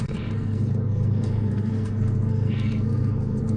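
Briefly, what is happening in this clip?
Small boat's motor idling with a steady low hum.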